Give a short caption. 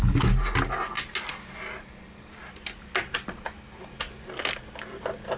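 A USB Type-C cable being plugged into a Fantech Maxfit61 60% mechanical keyboard and the keyboard being handled.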